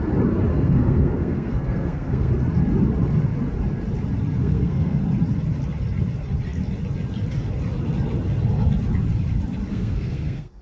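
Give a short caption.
Twin-engine jet airliner passing overhead.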